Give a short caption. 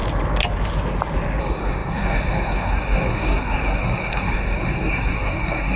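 Steady low outdoor rumble with no clear source.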